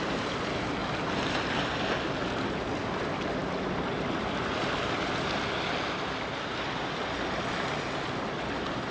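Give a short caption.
Waterside ambience.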